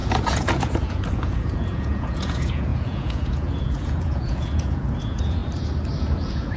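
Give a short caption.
Stray cats eating from a plate close by: wet chewing and licking.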